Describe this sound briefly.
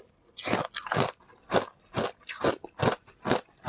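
Shaved ice dusted with matcha and milk powder being crunched and chewed in the mouth, close to a clip-on microphone.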